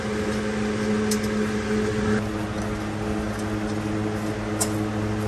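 A steady machine hum, with a few fixed low tones that shift slightly about halfway through, and a couple of faint light ticks.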